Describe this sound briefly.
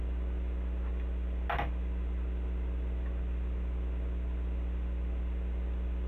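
Steady low electrical hum.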